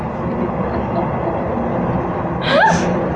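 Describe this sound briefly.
A train passing by.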